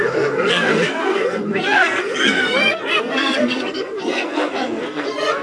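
A group of spotted hyenas giggling and whooping together, many overlapping high, rising-and-falling calls without a break.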